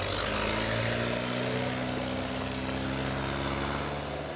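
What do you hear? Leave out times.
SAME Corsaro 70 tractor's diesel engine running at steady revs as it pulls a loaded trailer past.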